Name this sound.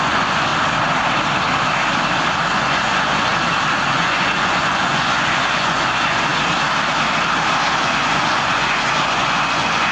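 jet engine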